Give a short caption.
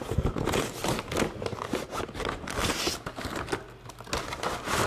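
Cardboard box and packaging being opened and handled: irregular rustling, crinkling and scraping as the box flap is lifted and the insert is pulled out.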